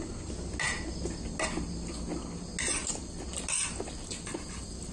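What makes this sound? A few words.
cutlery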